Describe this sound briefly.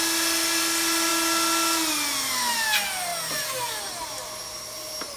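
Router on a pantograph router jig running at a steady high pitch together with a dust-extraction vacuum.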